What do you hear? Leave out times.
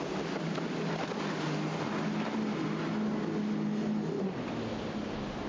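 Surf and choppy water with wind buffeting the microphone.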